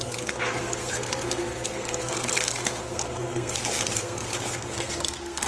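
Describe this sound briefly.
Clear plastic vacuum-bag film crinkling and rustling as it is handled and pressed around pedal moulds, over a steady low machine hum.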